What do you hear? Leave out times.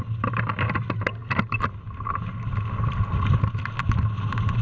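Mountain bike ridden at speed with an action camera mounted on it: steady wind rushing over the microphone and the rumble of tyres and frame.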